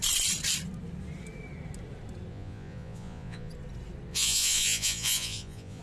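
Miniature stainless-steel toy pots and dishes clinking against each other and the concrete as they are set down, in two short bursts of jangling about four seconds apart.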